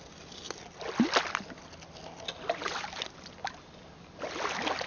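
A plastic toy crocodile pushed from muddy ground into a shallow puddle, with small splashes and sloshing water in a few short bursts.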